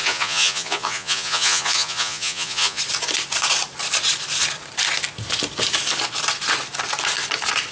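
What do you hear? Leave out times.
Thin coffee-filter paper crinkling and rustling in a long, irregular run of small crackles as it is pinched and gathered into petals by hand.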